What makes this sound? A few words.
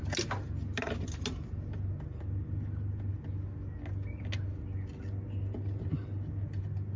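hand tools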